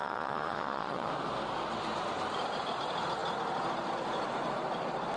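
Large four-wheel-drive farm tractor on dual wheels running loud and steady as it drives directly over the microphone.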